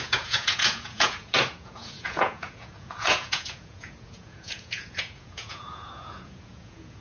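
Paper sandwich wrap sheet crinkling and rustling as it is opened and pulled off a freshly heat-pressed sublimation ornament tag, with light clicks and taps as the tag is handled on the table. The crackles come thick at first, with one sharper click about three seconds in, then thin out toward the end.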